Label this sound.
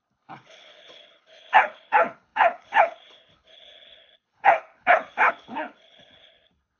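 canine bark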